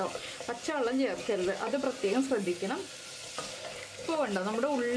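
Sliced shallots sizzling in oil in a clay pot as a wooden spatula stirs them. Over the frying runs a louder wavering pitched sound, voice-like, which drops out for about a second past the middle.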